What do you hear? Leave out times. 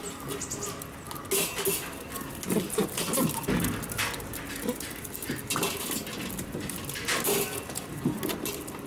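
A crowd of Humboldt penguins shuffling and jostling together on concrete.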